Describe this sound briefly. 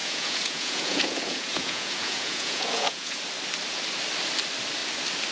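A steady hiss, with scattered rustles and a few light knocks as a rope is looped and tied around a dry fallen log in the grass.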